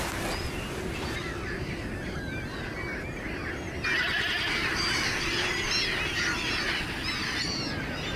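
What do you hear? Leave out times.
A flock of birds calling.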